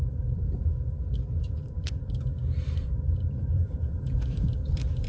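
Steady low road and tyre rumble heard from inside the cab of a Ford Maverick Hybrid pickup as it drives slowly, with a single sharp click about one and a half seconds in.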